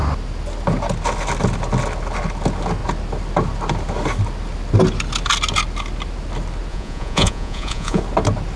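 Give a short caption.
Irregular clicks, knocks and rattles of hands handling plastic trim, a screwdriver and wiring in a car's boot, with a few sharper knocks.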